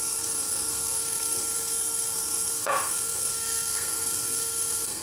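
Small LEGO Power Functions-style electric motor (LEPIN clone) running steadily under infrared remote control with a constant whine, then cutting off near the end. One sharp knock about two and a half seconds in.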